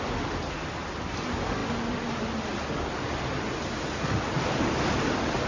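Storm-surge seawater rushing steadily and loudly through a breached wall and down a house's hallway.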